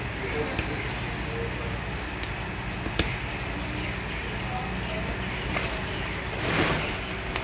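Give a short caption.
Seam ripper cutting the stitches of a sail slider's webbing strap, with the sailcloth being handled: scattered small clicks and snips over a steady low background hum.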